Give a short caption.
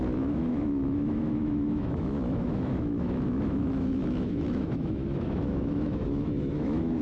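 KTM 500 EXC dirt bike's single-cylinder four-stroke engine running hard at race speed, its pitch rising and falling as the throttle is worked.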